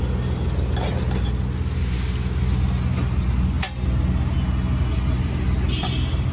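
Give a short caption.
Street traffic noise: a steady low hum of motor-vehicle engines.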